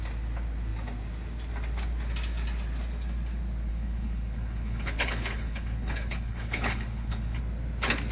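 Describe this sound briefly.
Hydraulic excavator's diesel engine running steadily while its grapple loads logs, with several clusters of knocking and clattering as the logs are gripped and bump against each other and the truck bed.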